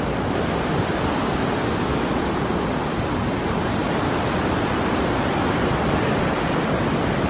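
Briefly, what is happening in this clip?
Ocean surf washing in at the shoreline: a steady rushing noise.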